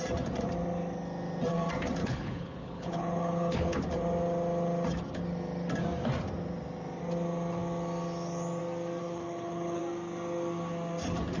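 Hydraulic metal-chip briquetting press at work: its pump runs with a steady hum, and the hum turns rougher and noisier several times as the press cycles. Sharp metallic knocks come in clusters through the cycle.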